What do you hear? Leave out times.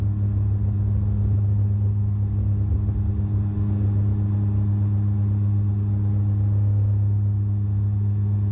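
Bombardier Q400's Pratt & Whitney PW150A turboprop engine and six-bladed propeller at takeoff power, heard from inside the cabin beside the nacelle: a loud, steady deep drone with a higher hum above it, through the takeoff roll and climb-out.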